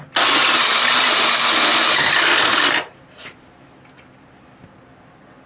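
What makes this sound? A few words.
drill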